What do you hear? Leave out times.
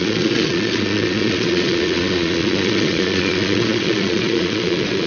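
Fendt 820 Vario tractor running steadily while pulling a New Holland BigBaler 1270, a deep even engine hum that grows slowly louder as it approaches.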